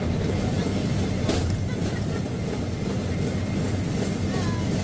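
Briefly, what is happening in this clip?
Steady rumble of a pedal rail bike's steel wheels rolling along the rails.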